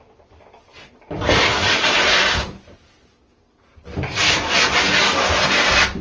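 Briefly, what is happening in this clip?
Steam-softened wallpaper being peeled off a wall, tearing loose in three rasping pulls.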